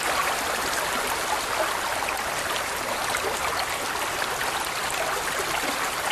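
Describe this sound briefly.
A gentle stream flowing: a steady, even rush of running water.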